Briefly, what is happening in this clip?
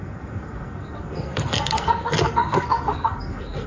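Kitchen knife cutting through raw pumpkin and knocking on a wooden stump chopping board: a string of sharp, irregular chops.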